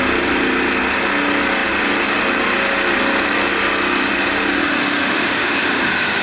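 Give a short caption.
Wood lathe running while a skew chisel cuts the spinning magnolia blank: a steady hiss of wood being shaved over the lathe's hum.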